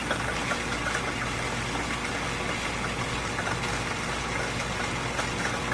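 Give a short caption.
Atlas metal lathe running steadily under power, machining a block held in a four-jaw chuck, with a steady motor and gear whine.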